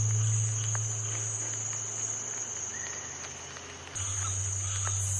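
Steady high chirring of crickets over a low sustained hum; both shift abruptly about four seconds in.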